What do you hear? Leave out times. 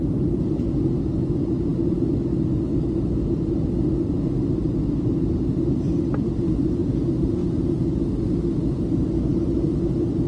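Steady deep drone inside the cabin of a Boeing 737-500 airliner in flight: engine and airflow noise, unchanging throughout.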